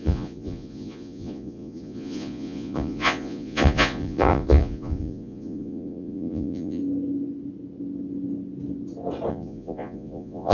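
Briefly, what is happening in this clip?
Knocks and clicks of hardware being handled.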